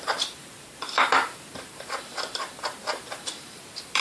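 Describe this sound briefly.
Irregular small metallic clicks and clinks of a screwdriver working at the brush-holder set screws inside a vintage Sunbeam Mixmaster's motor housing, with tools and parts knocking on the workbench.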